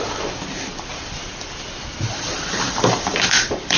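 Paracord rustling and rubbing as it is handled and drawn through the weave on a Turks head board, quiet at first, with a couple of sharp clicks near the end.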